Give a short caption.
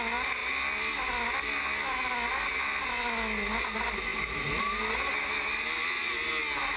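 Small open-wheel single-seat race car's engine heard from on board, its pitch rising and falling over and over as it accelerates and lifts off between the cones.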